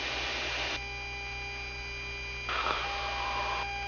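Steady electrical hum with faint constant tones, the background of the cockpit audio feed between calls. A soft hiss briefly rises near the end.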